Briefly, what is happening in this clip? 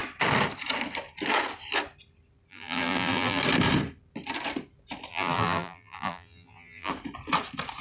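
Hollow plastic play balls clacking and knocking against each other and against a plastic tub in irregular clicks.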